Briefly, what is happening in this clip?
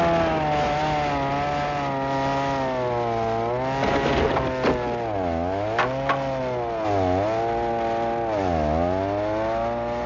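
Small chainsaw engine running just after being pull-started.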